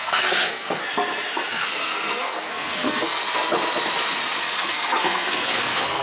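Boatyard work noise: a steady hiss with scattered knocks and taps from work on the wooden hulls, and two short louder hissing bursts near the start.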